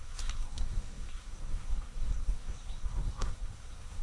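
Water splashing and a few sharp knocks at the side of a small boat as a hooked bass is landed by hand, over a steady low rumble.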